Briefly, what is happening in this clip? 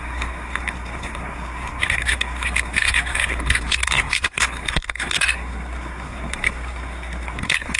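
Muffled underwater sound picked up through a GoPro's waterproof housing.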